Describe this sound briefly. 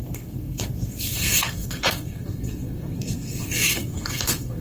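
Magic: The Gathering trading cards being slid one by one from the front of a hand-held stack to the back: quiet swishes of card stock rubbing together, with a few small snaps.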